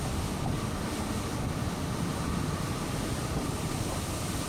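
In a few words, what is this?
steam train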